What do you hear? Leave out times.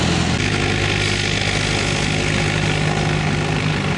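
Light aircraft piston engines and propellers running at low power as the planes land and taxi. The hum is steady, with abrupt changes in tone a few times where separate shots are joined.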